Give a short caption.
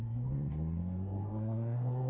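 Exhaust of a 2023 BMW M2's twin-turbo inline-six, stock exhaust in Sport Plus mode, heard at the tailpipes while driving. It holds a steady engine note with a few gear changes.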